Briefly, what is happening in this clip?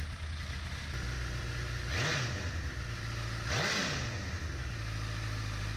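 2014 Honda CBR1000RR Fireblade's inline four-cylinder engine, breathing through an SC Project aftermarket exhaust and mid-pipe.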